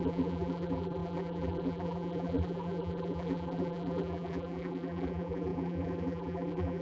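Cooling blower of an 8877 (3CX1500) tube VHF power amplifier running steadily, a constant whir with a low hum, the amplifier idling in standby with its high voltage up.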